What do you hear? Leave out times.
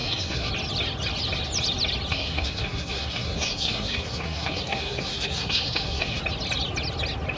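A busy chorus of small birds chirping, many quick high notes sweeping downward and overlapping without a break, over a faint steady low background hum.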